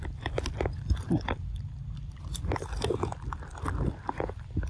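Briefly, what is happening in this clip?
Macaques biting and chewing pieces of papaya: an irregular run of clicks and smacks.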